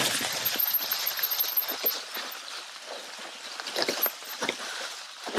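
Mountain bike riding over a thick carpet of dry fallen leaves: a continuous rustling crunch of tyres through leaves, with irregular knocks and rattles as the bike rolls over hidden stones and branches on the loose, low-grip surface.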